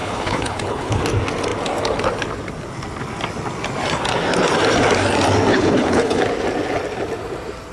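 LGB G scale model train coaches rolling past on garden railway track, the wheels rattling with many small clicks over the rails. It grows loudest about halfway through as the cars pass close.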